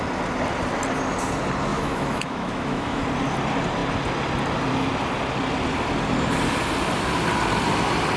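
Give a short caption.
Diesel double-decker buses running as they pull away, with a short hiss of air brakes.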